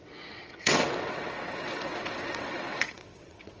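Jet-flame lighter lit with a sharp click about a second in, then its jet flame hissing steadily for about two seconds before it cuts off with another click.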